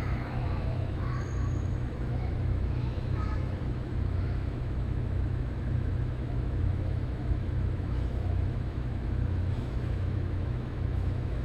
臺灣大學綜合體育館, Taipei City, Taiwan - In the stadium entrance
In the stadium entrance, Sitting on ladder, Noise Generator, TV signal broadcast truck